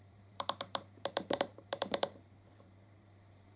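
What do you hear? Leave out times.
Buttons on an iCarsoft LR V1.0 handheld diagnostic scan tool being pressed, clicking in quick clusters of several presses with short pauses between, as the menus are stepped through.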